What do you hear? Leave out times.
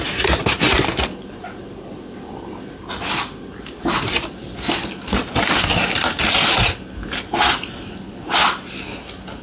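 Kraft-paper takeout boxes being handled.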